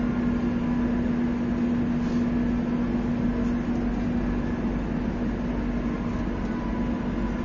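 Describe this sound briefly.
Steady hum inside a Madrid Metro Line 2 carriage standing at a station: the car's onboard equipment running, with one low even tone over a constant noise.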